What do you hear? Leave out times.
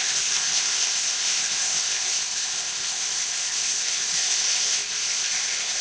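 Cut idli pieces deep-frying in hot oil in a stainless steel pan: a loud, steady sizzle of bubbling oil.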